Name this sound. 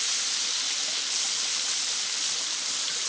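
frying pan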